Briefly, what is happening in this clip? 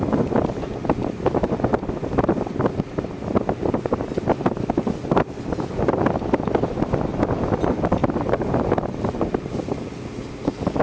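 Wind buffeting the microphone over the steady noise of a longline fishing vessel underway, with a faint low engine hum beneath.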